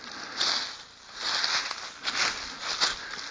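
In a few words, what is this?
footsteps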